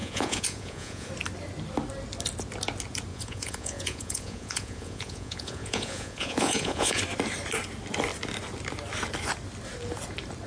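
Siamese cat chewing and licking soft wet food off a plastic spoon: faint, irregular wet clicks, with a run of louder clicks about six and a half to seven and a half seconds in.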